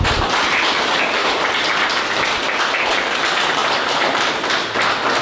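A small audience applauding, a dense steady patter of hand claps.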